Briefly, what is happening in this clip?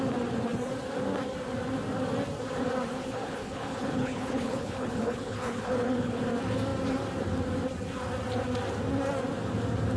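Honeybees buzzing at a busy hive entrance: a continuous drone of many wings.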